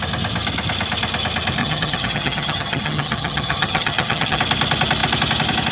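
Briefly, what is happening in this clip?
Field Marshal mini tractor's small diesel engine running steadily with a knocking diesel beat while it pushes a heap of straw across the field.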